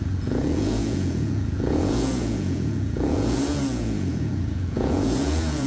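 Honda CBR250R's 250cc single-cylinder engine, breathing through a Kawasaki Ninja slip-on silencer, revved hard again and again while standing. Each throttle blip rises steeply in pitch and falls back, taking the engine up to high revs without hitting the limiter.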